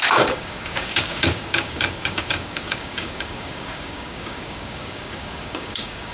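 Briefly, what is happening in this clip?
Scattered small clicks and taps of a screwdriver driving the screws that hold a laptop motherboard in place.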